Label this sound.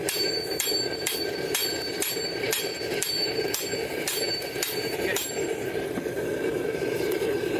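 hammer on anvil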